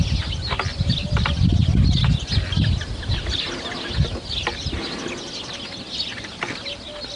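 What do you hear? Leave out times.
Many small birds chirping and calling in a dense, continuous chorus.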